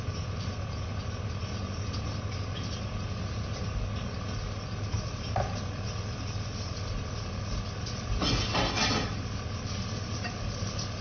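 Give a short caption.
A steady low hum of a small motor or fan. A few sharp clicks or knocks come through it.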